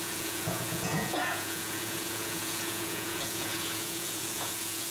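Eggplant pieces sizzling in oil and oyster sauce in a wok while a metal ladle stirs and tosses them, with a few scrapes and knocks of the ladle against the wok about a second in. A steady hum runs underneath.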